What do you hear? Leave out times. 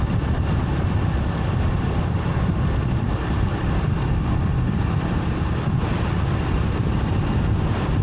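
Motorbike riding steadily along a road, its engine and road noise mixed with a steady low wind rumble on the microphone.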